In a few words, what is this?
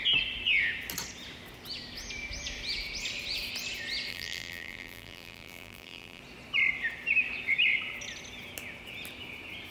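bird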